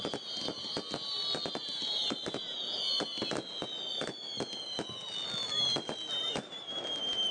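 Fireworks going off in a rapid, irregular run of sharp bangs and crackles. Over them, several high whistles overlap, each falling slowly in pitch.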